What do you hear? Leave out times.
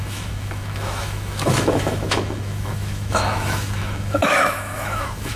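A man gasping and groaning in distress.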